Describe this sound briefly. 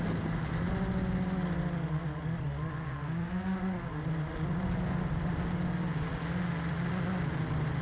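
Blade 350 QX quadcopter's four electric motors and propellers buzzing steadily in flight, heard close up from a camera mounted on the drone itself. The pitch wavers up and down as the motors change speed to steer.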